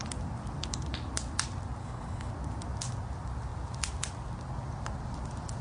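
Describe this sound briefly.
Wood fire crackling in a metal fire pit, with irregular sharp pops and snaps over a steady low rumble.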